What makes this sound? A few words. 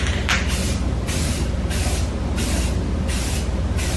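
spray paint can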